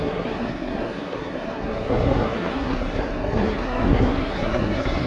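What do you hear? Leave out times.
Wind rushing over the microphone of a camera on a moving bicycle: a steady rush with a few heavier gusts.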